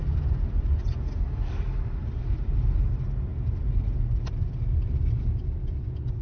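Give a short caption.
Steady low rumble of a car's engine and tyres heard from inside the cabin while driving, with a few faint clicks.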